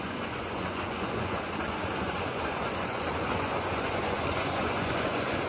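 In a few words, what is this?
waterfall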